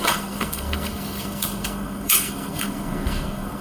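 A few sharp clicks and knocks as the magnet is pushed away and taken off the back of a polycarbonate magnetic chocolate mold, the loudest a little past the middle.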